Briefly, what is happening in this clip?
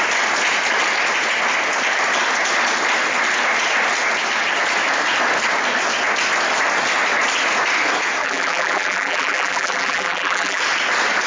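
Audience applauding, a long round of clapping that holds at an even level.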